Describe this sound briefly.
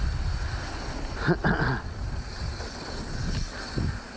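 Wind buffeting the microphone over the rattle and knocks of a mountain bike riding a rough, rocky trail.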